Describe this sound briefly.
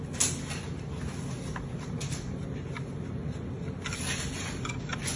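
Hands handling and working the plastic leg parts of a transforming robot figure: scattered light clicks and rubbing.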